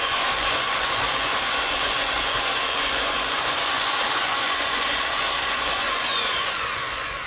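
Electric hand mixer running steadily, its wire beaters churning cheesecake batter in a glass bowl. About two-thirds of the way through it is switched off, and its motor whine falls in pitch as it spins down and fades out.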